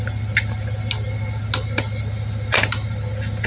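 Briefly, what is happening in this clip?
Irregular plastic clicks and taps as the parts of a white plastic handpiece are handled and pressed together, over a low steady hum.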